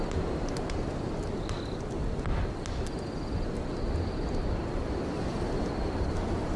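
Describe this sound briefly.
Wood fire burning in a stove, crackling with scattered sharp pops.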